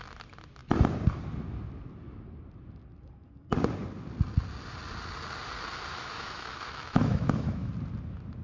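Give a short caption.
Aerial firework shells bursting overhead.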